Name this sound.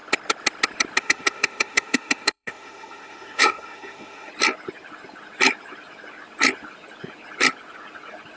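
clock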